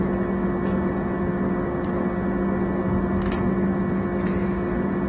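Steady low electrical hum, with a few faint light clicks from small items, such as a syringe and its packaging, being handled.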